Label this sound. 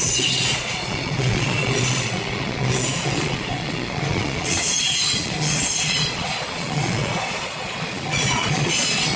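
freight train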